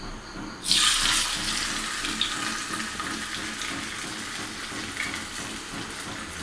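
Masala-coated sardines sizzling as they are dropped into hot coconut oil in a frying pan. The hiss starts suddenly about half a second in, runs on steadily and flares up again near the end.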